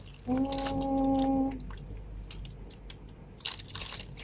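A woman's closed-mouth hum, one steady 'mmm' held for about a second, early on. Around it, the rustle of plastic wrapping and light clicks from handling a handbag with a metal chain strap.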